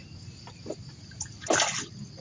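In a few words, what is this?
splash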